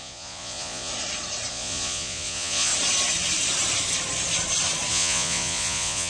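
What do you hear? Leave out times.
ATR 72-600 turboprop airliner flying low overhead on final approach.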